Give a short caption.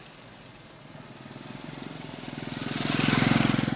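A motor vehicle drives past.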